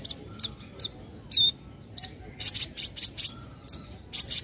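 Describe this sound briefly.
Young kolibri ninja sunbird calling.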